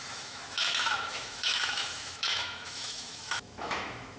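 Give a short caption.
Aerosol can of rust-preventive wax spraying brake lines in several short hissing bursts.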